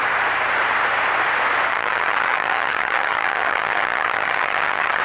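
Congregation applauding steadily after a climactic line of the sermon.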